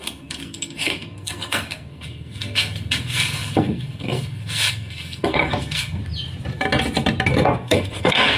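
Clattering and metallic clinking of hard household objects being handled, an irregular run of sharp knocks that gets busier and louder about seven to eight seconds in.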